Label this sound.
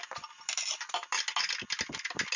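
wrench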